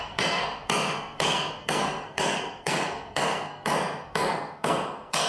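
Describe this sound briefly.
Hammer knocking the old wheel studs out of a Honda Civic rear hub.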